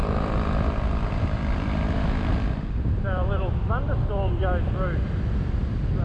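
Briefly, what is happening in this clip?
Heavy wind rush on the microphone of a motorcycle at road speed, with the bike's engine running underneath. The sound changes abruptly a few times where the footage is cut.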